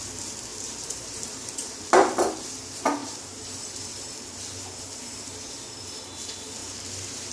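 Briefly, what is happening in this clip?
Dosa batter sizzling on a hot oiled frying pan as the back of a ladle spreads it into a round.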